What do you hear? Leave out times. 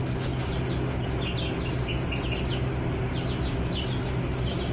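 Young chicken chicks peeping, many short high chirps scattered throughout, over a continuous low hum. A few brief clicks break in now and then.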